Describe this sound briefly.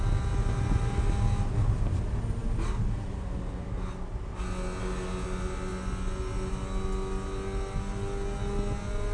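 Spec Miata's four-cylinder engine running hard in a race.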